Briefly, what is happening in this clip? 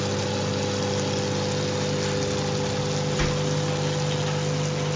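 Stuffed bitter gourds cooking in oil and masala in a pot, sizzling with a steady hiss, over a steady low hum.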